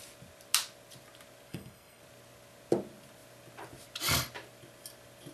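Back case of a Nexus 4 phone being pressed and snapped onto the body by hand: a few separate plastic clicks about a second apart as the clips catch, and a longer scraping rub about four seconds in.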